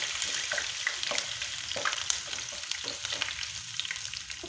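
Thin strips of ginger sizzling in hot coconut oil in a frying pan, stirred with a spatula, with a steady hiss and scattered crackles.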